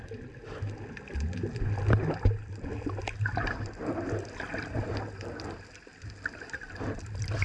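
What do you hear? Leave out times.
Water splashing and gurgling around an action camera's waterproof housing held just under the sea surface among swimming snorkelers, with frequent sharp knocks and clicks against the housing.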